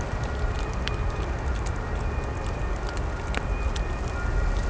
Tempelhofer Feld, Berlin, Deutschland - windy day at the poplars
an windy autumn day on the Tempelhof airfield, at the group of poplar trees.
(SD702, DPA4060)
18 November 2015, 13:25